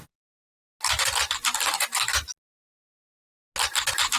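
Computer keyboard typing: two short runs of quick key clicks, the first about a second in and the second near the end, with dead silence before and between.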